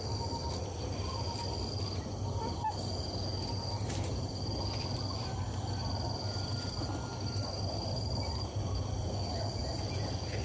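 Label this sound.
insect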